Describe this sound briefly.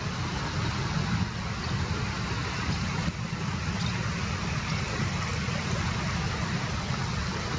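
Steady rumbling wind on the microphone over the wash of ocean surf breaking on the beach.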